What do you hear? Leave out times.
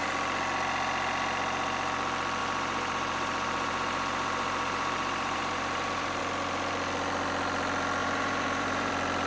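Lister ST3 three-cylinder air-cooled diesel engine of a generator set running steadily.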